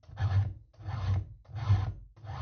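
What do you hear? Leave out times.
Hand-filing a chainsaw chain with a round file.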